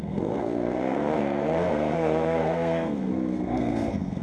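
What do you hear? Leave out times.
2008 Kawasaki 250 dirt bike engine heard from on board, revving hard and dropping off again and again as the throttle is worked and the gears change. Its pitch rises and falls many times, with longer stretches held high and steady.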